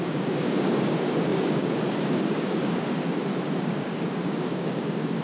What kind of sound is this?
Sound effects > Natural elements and explosions
gusts on coniferous tree 2
britany, pine, coniferous, gusts